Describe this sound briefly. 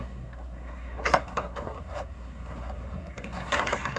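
Small 12 V electric diaphragm pump running with a low steady hum, drawing engine oil out through the dipstick tube.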